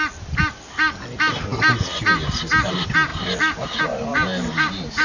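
A bird calling in a steady run of short honking notes, about two or three a second.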